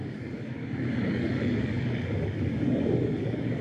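Wind buffeting the microphone over the steady, faint running of a distant tractor engine.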